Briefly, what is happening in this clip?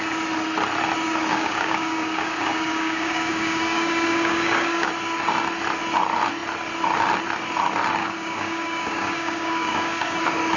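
A few knocks.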